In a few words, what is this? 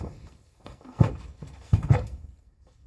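horse hooves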